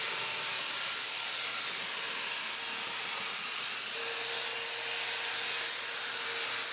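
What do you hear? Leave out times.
Handheld electric paddle mixer running at a steady speed, a high, even whir with a faint steady whine, as its paddles churn injected foam into cement slurry.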